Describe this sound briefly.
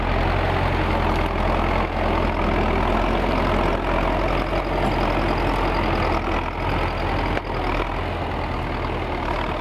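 T-40 tractor's air-cooled two-cylinder diesel engine running steadily.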